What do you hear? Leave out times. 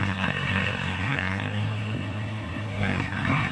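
Mahindra 275 DI tractor's three-cylinder diesel engine straining under load as it tries to haul a loaded trolley up a muddy slope.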